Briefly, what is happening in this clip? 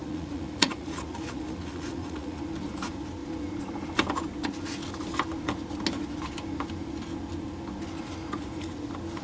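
Small plastic clicks and clatter of fuel-line retaining clips and fuel hoses being handled and pushed into place on a fuel pump module.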